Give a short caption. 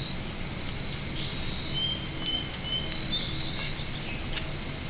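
Insect chorus, crickets trilling as a steady high-pitched drone, with a few brief chirps over low background noise.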